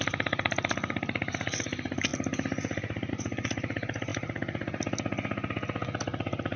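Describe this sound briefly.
Footsteps splashing and sloshing through shallow seawater, most busily in the first two-thirds, over a steady low rumble.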